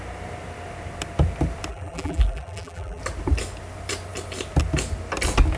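Scattered knocks, clicks and dull thumps from a person moving and bumping about right next to a computer's built-in microphone, over a steady low hum.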